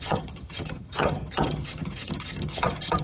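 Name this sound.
ratchet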